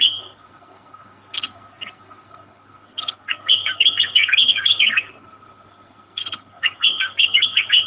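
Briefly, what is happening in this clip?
Stripe-throated bulbuls calling in short phrases of rapid chirping notes.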